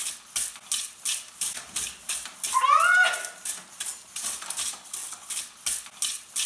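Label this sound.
water gun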